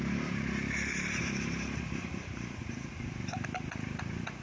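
A small vehicle's motor running and fading away, with a quick run of sharp clicks and clatters in the last second or so.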